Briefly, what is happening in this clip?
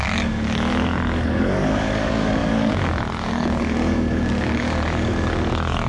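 ATV engine running under load on a snowy uphill trail, its pitch rising and falling with the throttle.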